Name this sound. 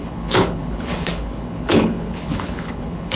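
slime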